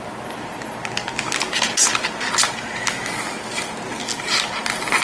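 Planner sticker sheets and a round sticker being handled and peeled: light crinkling and crackling of paper and plastic, with a few sharper clicks about two seconds in and again near the end.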